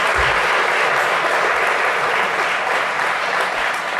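Audience applauding steadily, tapering off slightly toward the end.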